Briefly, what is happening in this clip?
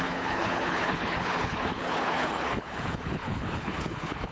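Boeing 747 freighter climbing out overhead after takeoff: a loud, steady rush of four jet engines with a high whine, and the whine and the lower tones slowly fall in pitch as the jet passes over.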